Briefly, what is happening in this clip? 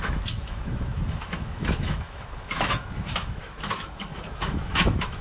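Repeated metal clicks and clatter as butane canisters are handled and seated into portable butane camp stoves, over a low rumble of wind on the microphone.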